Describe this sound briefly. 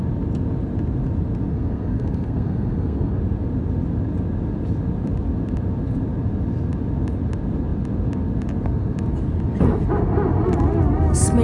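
Airbus A320 cabin noise heard from a window seat over the wing: a steady roar of the CFM56 engines and the airflow.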